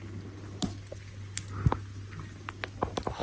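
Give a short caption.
A cow-elk mew.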